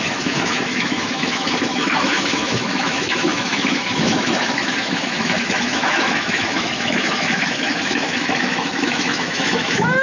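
Water pouring steadily from a thin stream into a filled inflatable paddling pool, with light splashing as a small monkey swims in it. A short voice-like call near the end.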